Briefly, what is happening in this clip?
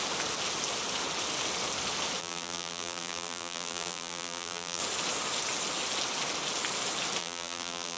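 Heavy rain falling steadily: an even hiss, strongest in the high end, with individual drops ticking through it.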